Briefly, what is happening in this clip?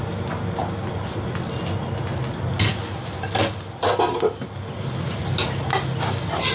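Rice-coconut pancake batter sizzling in an oiled wok under a steel bowl, with scattered sharp metallic clinks and clatter of the steel bowl against the wok.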